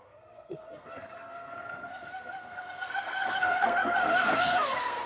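Electric motor of a 3D-printed RC catamaran boat running on 8S batteries at full speed: a high whine that builds, wavers and grows loudest along with the hiss of spray, then drops sharply in pitch near the end.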